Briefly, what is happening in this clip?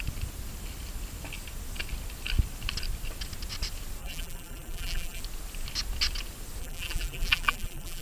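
Footsteps crunching on a dry, stony trail: irregular crisp clicks and crackles with no even rhythm, over a low rumble.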